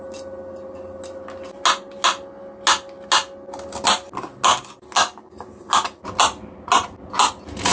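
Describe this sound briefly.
Chef's knife chopping carrot, mushrooms and cabbage on a plastic cutting board.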